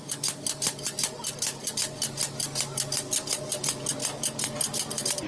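Ratchet clicking rapidly and evenly, about seven clicks a second, as a homemade threaded tool is turned in the injector sleeve (bush) of an Isuzu 6HK1 diesel engine to draw the sleeve out.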